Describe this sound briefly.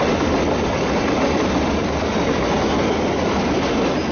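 Open hopper wagons of a long coal freight train rolling past on a curve, making a steady rumble and the clatter of wheels over the rails.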